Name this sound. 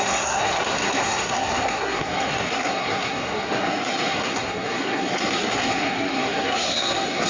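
freight train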